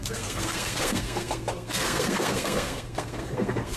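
Trading cards being handled and set onto a stack on a table, a few faint short taps and rustles, with a man's low mumbling in between.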